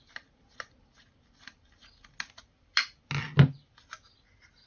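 Small screws and a screwdriver clicking and tapping while a plastic thermostat housing is handled: scattered light clicks, with a few louder knocks about three seconds in.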